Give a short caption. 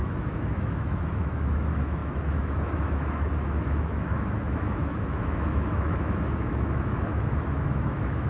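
Steady low engine rumble with an even hiss, from the aircraft the aerial shots are filmed from.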